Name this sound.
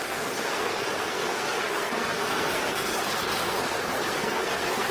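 stream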